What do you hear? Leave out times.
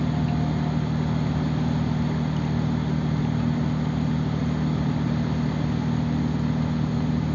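Tugboat's diesel engines running hard astern while towing a container ship off the quay: a steady deep drone.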